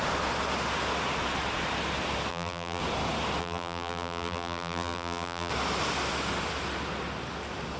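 Baltic Sea surf: waves of about a metre breaking and washing up the beach in a steady rush, with wind, easing slightly near the end.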